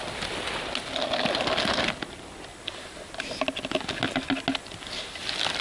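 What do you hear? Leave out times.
Rustling and crinkling from handling blueberry buckets.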